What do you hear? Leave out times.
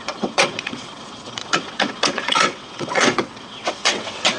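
Clicks and clunks of a cassette being loaded into a Nakamichi BX-2 cassette deck.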